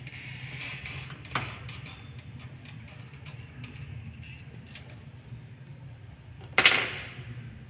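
Moves in a game of chess on a table: a light click about one and a half seconds in, then a loud sharp clack near the end as a hand comes down on the board and clock, over a steady low room hum.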